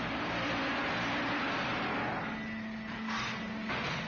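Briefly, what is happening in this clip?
QT4-15S cement brick-making machine line running.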